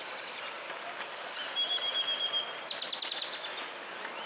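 A bird calling over steady outdoor background noise. It holds a high note for about a second, then gives a quick run of about six sharp chirps near three seconds in, the loudest sound here.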